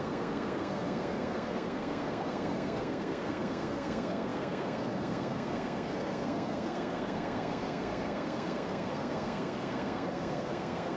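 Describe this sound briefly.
Battery-powered model UAV in flight: a steady rush of airflow and propeller noise.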